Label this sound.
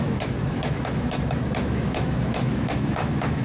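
hammer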